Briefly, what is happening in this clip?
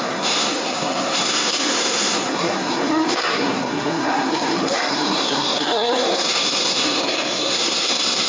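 CNC glass drilling machine running, its spindle humming steadily over a hiss of coolant water.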